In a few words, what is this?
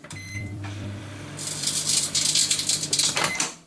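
microwave oven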